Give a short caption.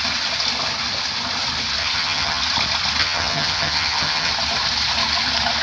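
Irrigation water running steadily through the furrows between crop rows.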